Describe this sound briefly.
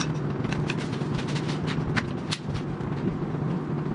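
Metal tent-frame poles clicking and knocking as they are slotted into the joints and raised, many scattered sharp taps over a steady low hum.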